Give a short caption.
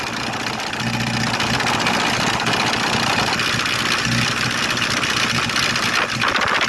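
Volkswagen TDI PD unit-injector turbodiesel running with the bonnet open.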